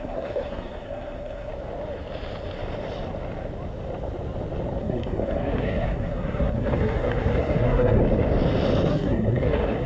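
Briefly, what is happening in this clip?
Wind buffeting the microphone of a camera carried down a ski slope, mixed with the hiss and scrape of skis sliding over packed snow, swelling and fading as speed and turns change.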